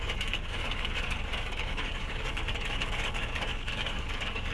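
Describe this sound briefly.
Heavy rain drumming steadily on a car's roof and windscreen, heard from inside the cabin, with a low rumble underneath.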